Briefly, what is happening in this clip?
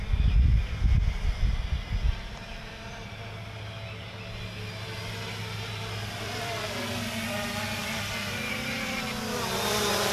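3DR Solo quadcopter's propellers buzzing in flight, the pitch wavering up and down as the motors speed up and slow to steer.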